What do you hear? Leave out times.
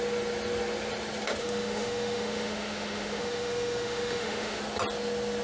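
A steady low electrical hum, with a few sharp clicks and knocks of metal and plastic mixer gearbox parts being handled and set in place, about four over the stretch.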